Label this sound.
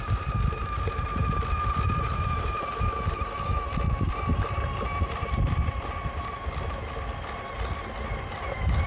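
DC motor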